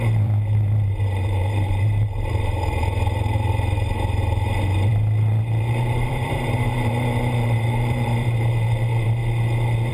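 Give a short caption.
ATV engine running steadily under throttle as the quad is ridden across sand.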